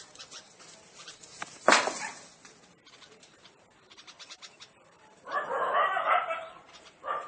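A bulbul giving harsh alarm calls. There is one loud, sharp call about one and a half seconds in, a longer harsh burst lasting over a second near the end, and a short one just after it.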